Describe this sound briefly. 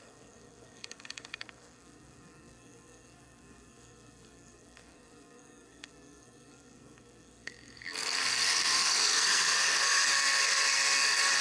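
DeWalt DW106 corded drill running on the output of a homemade 12 V to mains inverter.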